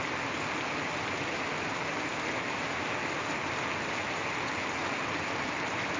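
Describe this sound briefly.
Heavy rain falling in a steady, loud downpour, with streams of runoff pouring off a roof edge and splashing onto the wet ground.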